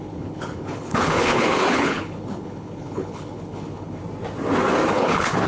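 Two bursts of close rustling or rubbing noise, each about a second long: the first starts suddenly about half a second in, the second builds up near the middle and ends in a few sharp clicks.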